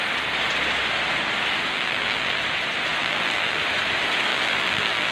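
Heavy rain falling steadily, a dense even hiss, with rainwater pouring off the edge of the roof overhead.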